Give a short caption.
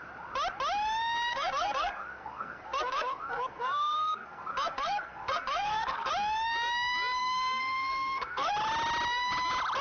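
Emergency siren on the ambulance escort, very loud.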